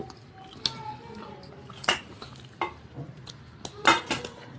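Eating by hand from stainless steel plates: a string of sharp clicks and clinks against the steel, loudest in a short cluster about four seconds in.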